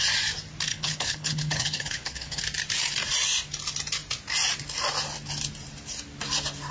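Small craft scissors snipping through cardstock, fussy cutting closely around a stamped image: faint, irregular short snips.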